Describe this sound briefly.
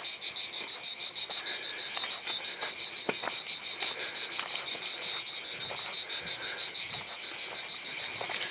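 Cicadas in the summer scrub singing a steady, high-pitched chorus with a rapid pulse.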